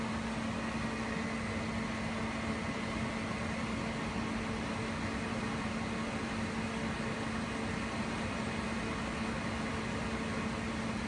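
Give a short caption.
Fire engine's diesel engine running steadily, a constant drone with a steady hum.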